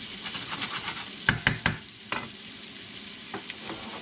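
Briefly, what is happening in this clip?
Sliced red onions sizzling in a hot frying pan.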